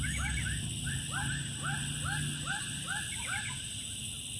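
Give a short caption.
Animals calling at dusk.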